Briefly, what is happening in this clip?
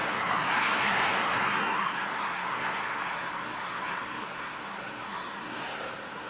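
Steady, high-pitched insect chorus trilling without a break.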